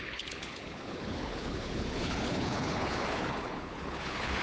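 Black Sea waves washing in on the shore, the surf hiss swelling twice, about two seconds in and again near the end, with wind buffeting the microphone. A few light clicks just after the start.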